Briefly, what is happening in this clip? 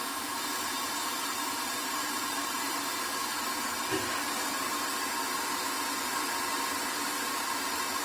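Electric heat gun switched on and running steadily, its fan blowing hot air with a steady motor hum, to shrink heat-shrink tubing over a repaired wire.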